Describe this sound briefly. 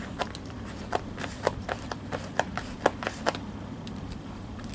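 Linen sewing thread being pulled repeatedly through a folded leather pad of shoemaker's wax to coat it, giving quick, irregular rasping ticks and rubs over a steady low hum.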